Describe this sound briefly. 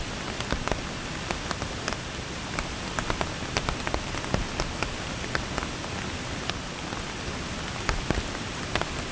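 Heavy rain falling steadily, with many individual drops striking sharply through the steady hiss.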